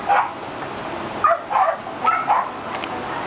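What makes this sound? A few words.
dog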